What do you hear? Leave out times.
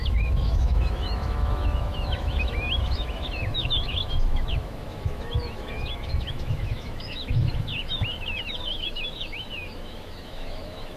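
Rural outdoor ambience.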